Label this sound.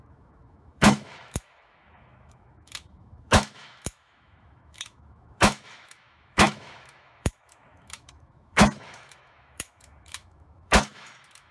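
revolver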